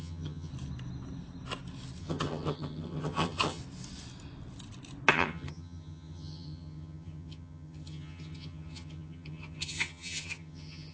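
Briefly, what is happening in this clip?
Close-up handling of a lotion package and its small metal parts: paper and packaging rustling and crinkling, sharp clicks as metal pieces are set down on the desk, and a light metallic jangle of a chain.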